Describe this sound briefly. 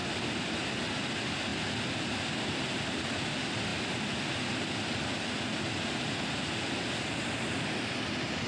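Waterfall: the steady, even rush of water pouring over the falls and into the river below.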